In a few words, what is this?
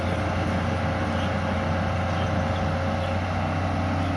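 excavator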